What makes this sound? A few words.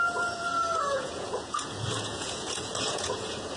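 call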